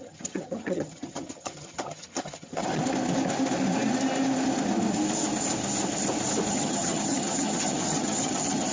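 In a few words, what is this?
printing press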